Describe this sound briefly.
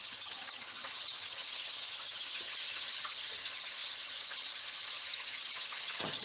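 Flour-coated chicken pieces frying in hot oil in a pan: a steady high sizzle with crackling.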